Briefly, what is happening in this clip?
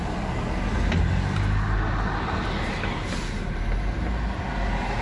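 Low engine rumble and cabin noise of a Nissan Teana J32 creeping forward. The engine has knocked-out crankshaft bearings.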